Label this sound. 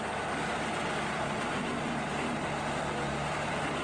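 diesel engine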